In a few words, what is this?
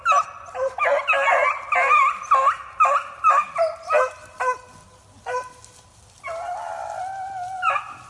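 beagle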